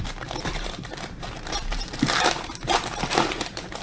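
Foil trading-card pack wrapper being torn open and crinkled by hand. Faint, with a run of crackles that is thickest in the second half.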